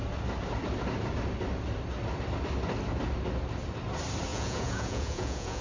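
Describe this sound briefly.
New York City Subway 7 train of R188 cars running past the elevated platform on steel rails as it pulls away.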